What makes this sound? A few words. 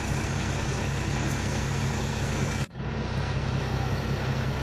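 tractor engine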